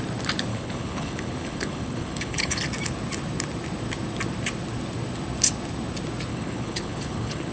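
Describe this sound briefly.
A kitten suckling from a pet nursing bottle.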